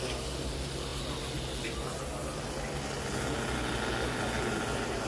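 Steam locomotive standing in steam: a steady hiss with a low, even hum underneath.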